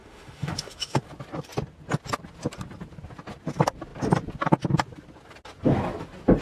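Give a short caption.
Irregular knocks and clacks of a glue-up: softwood 2x6 pieces set down and shifted on a workbench, and metal bar clamps and F-clamps clattering as they are handled and tightened.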